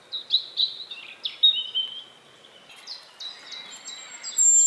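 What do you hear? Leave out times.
Common starling nestling calling from its nest hole in a tree.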